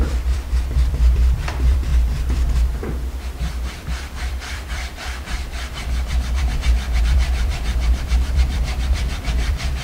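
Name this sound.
paintbrush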